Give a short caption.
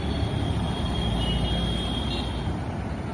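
Steady city road traffic of motorbikes, cars, trucks and auto-rickshaws passing, a constant low rumble. Short high-pitched tones come and go several times over it.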